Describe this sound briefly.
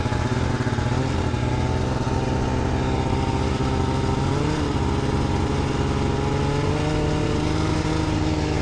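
2004 Polaris RMK 800 snowmobile's two-stroke engine running under way.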